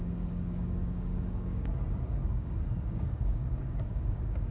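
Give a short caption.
2009 Subaru boxer engine and road noise heard from inside the cabin while the car climbs a hill, a steady low rumble.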